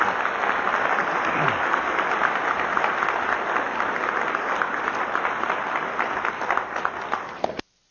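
Audience applauding, a steady dense clapping that cuts off suddenly near the end as the recording stops.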